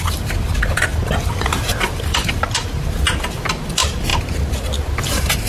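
Scattered light metallic clicks and taps, irregular in timing, as a 13 mm deep socket is worked onto the stud-topped upper mounting bolt of the starter. The sharpest click comes about four seconds in.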